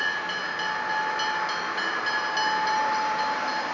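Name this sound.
crossing bell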